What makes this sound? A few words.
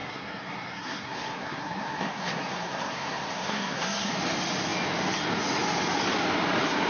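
passenger train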